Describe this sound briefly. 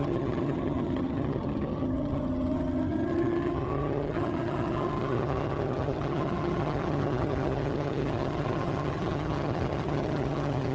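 High-revving race car engine at full effort on a circuit lap. The revs repeatedly fall away and climb again as it brakes into corners and accelerates out, with sudden pitch steps at gear changes.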